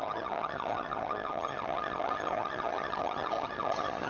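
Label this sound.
siren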